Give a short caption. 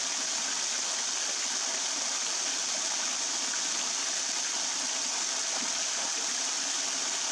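Small waterfall pouring and dripping off a rock overhang, splashing onto wet ground and into a shallow pool. A steady, even hissing splash that does not change.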